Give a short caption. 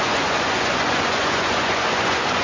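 Steady heavy rain: a dense, even hiss with scattered sharper drop ticks.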